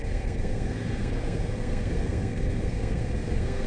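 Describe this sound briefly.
Kawasaki Versys 650 parallel-twin engine running under a steady low rumble of wind while the motorcycle rides on a snowy road.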